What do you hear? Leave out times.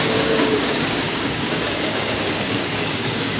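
Model train running on a model railway layout: a steady motor hum and wheel rumble on the track.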